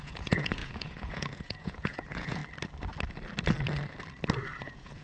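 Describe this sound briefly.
A swarm of giant honey bees (Apis dorsata) buzzing close around the microphone in a steady low hum, with many sharp clicks and crackles over it.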